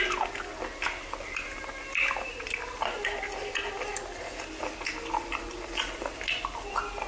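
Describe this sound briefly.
Close-up chewing of boiled golden apple snail meat and fresh greens: irregular soft crunches and mouth clicks at a low level.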